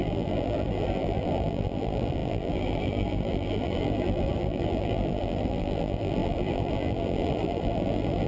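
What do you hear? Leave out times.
Steady, loud rush of air streaming past a glider's canopy in flight, even and unbroken.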